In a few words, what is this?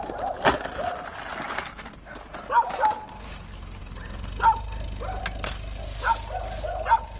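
dog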